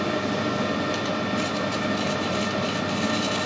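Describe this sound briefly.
Metal lathe running steadily, its gearing giving a held whine.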